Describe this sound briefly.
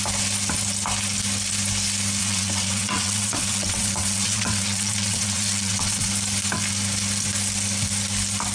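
Crushed garlic sizzling as it browns in hot oil in a nonstick pan, stirred with a wooden spoon that gives scattered taps and scrapes.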